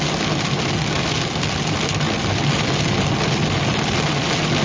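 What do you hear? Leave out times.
Heavy rain heard from inside a car: a steady hiss of rain on the roof and windscreen and of tyres on the flooded road, over a low steady engine hum.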